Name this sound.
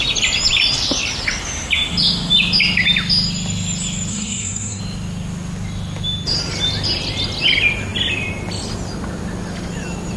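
bird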